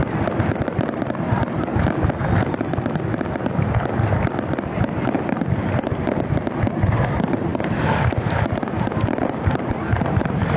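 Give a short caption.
Aerial fireworks going off in a dense, unbroken barrage.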